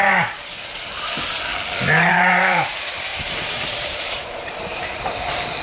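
A ewe bleats twice, once right at the start and again about two seconds in, protesting at being shut in a handling crate. Under the bleats a sheep-shearing handpiece runs steadily as it cuts through the fleece.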